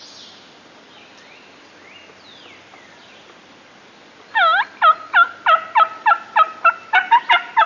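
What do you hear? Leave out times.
A hunter's mouth-blown turkey call imitating a turkey.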